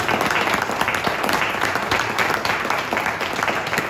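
A small group of people applauding: dense, steady hand clapping.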